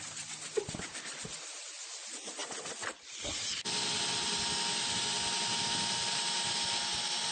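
Rubber eraser wheel on a drill spinning against the car's paint, scrubbing off a pinstripe: a steady rubbing hiss that drops away briefly a little after two and a half seconds in, then carries on more evenly.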